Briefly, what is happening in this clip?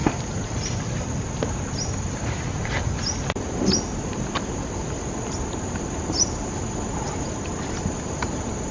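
A steady high-pitched insect chorus, crickets or similar.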